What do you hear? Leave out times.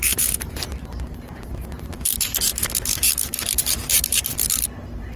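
Ratchet with a spark plug socket on an extension clicking in quick runs as the spark plugs are unscrewed from a Harley-Davidson twin cam's cylinder heads: two bursts of rapid clicks with a pause between.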